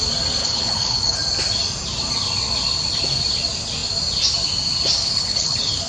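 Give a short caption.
Steady high-pitched drone of insects, unbroken throughout.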